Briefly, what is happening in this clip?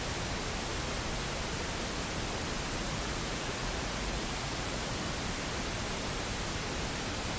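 Steady, unchanging noise hiss spread evenly from the lows to the highs, with no pitch, rhythm or change in level.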